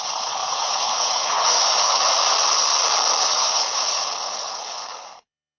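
Top Fuel dragster's supercharged, nitromethane-burning V8 at full throttle on a run, heard as a harsh, dense noise with no clear engine note. It builds for about two seconds, eases off, then cuts off suddenly about five seconds in.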